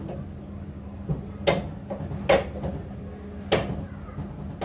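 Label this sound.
hand tools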